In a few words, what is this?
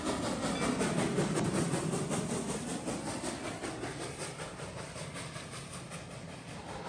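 steam train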